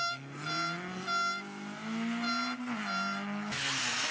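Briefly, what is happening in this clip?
Rally car engines revving hard under acceleration, the pitch climbing and dropping sharply at each gear change.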